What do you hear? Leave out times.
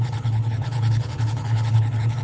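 Coloured pencil shading rapidly back and forth on a colouring-book page: a close, continuous scratchy rubbing of pencil lead on paper, over a steady low hum.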